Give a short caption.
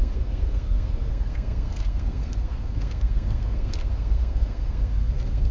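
Steady low rumble of a moving passenger train, with a few faint clicks here and there.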